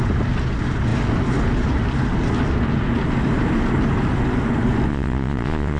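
Strong headwind buffeting the action camera's microphone while riding a bicycle downhill: a steady, loud low rumble.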